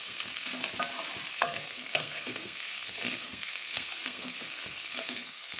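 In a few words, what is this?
stir-frying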